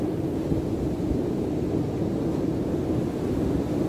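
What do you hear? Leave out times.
Steady wind rumbling on the microphone, mixed with the wash of breaking surf.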